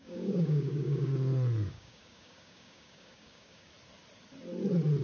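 Two deep, roar-like calls, each nearly two seconds long and sliding down in pitch, the second starting near the end. A faint steady rushing hiss fills the gap between them.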